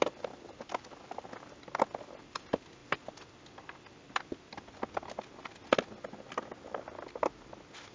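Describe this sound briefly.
Hands handling a flat-screen TV and its parts during reassembly: irregular light clicks, knocks and scrapes of plastic and metal.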